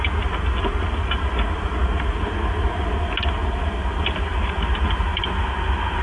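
A few faint, sharp clicks and taps from a barn owl moving about in a wooden nest box, the loudest about three seconds in, over a low steady hum.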